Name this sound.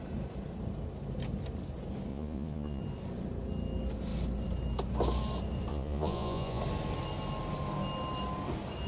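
truck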